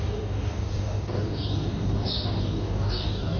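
Airport terminal room tone: a steady low hum under background noise, with three short high chirps about a second apart in the middle.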